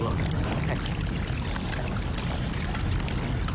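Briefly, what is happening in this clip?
Water sloshing and running in a flooded mine tunnel, with steps splashing through shallow water and small scattered knocks, over a steady low rumble.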